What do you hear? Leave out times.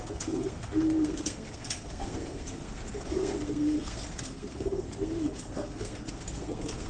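Domestic pigeons cooing in their loft.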